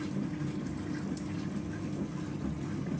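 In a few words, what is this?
washing machine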